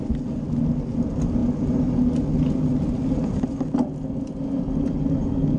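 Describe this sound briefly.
Wind buffeting a bike-mounted action camera's microphone, with tyre rumble as a cyclocross bike is ridden fast over a dirt course. Scattered knocks and rattles come from the bike over bumps.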